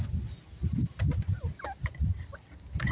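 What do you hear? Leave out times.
Grey francolin calling.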